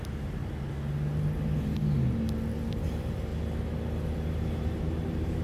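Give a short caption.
Car engine and tyre noise heard from inside the cabin while driving, a steady rumble.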